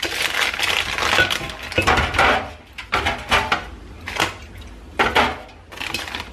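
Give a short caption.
Packaging crinkling and crackling, with irregular knocks and clatter of groceries being handled and put away.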